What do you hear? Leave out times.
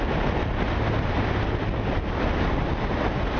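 Sportbike engine running at riding speed under heavy wind rush.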